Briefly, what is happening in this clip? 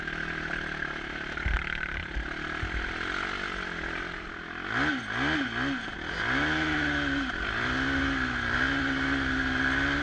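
Quad (ATV) engine running under way off-road, its pitch rising and falling repeatedly with the throttle, over a steady rush of noise and the odd knock and rattle.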